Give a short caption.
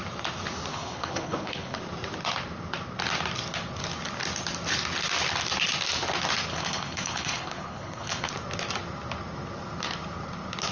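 Chips Ahoy cookie package's resealable plastic wrapper crinkling as it is handled and its seal peeled open.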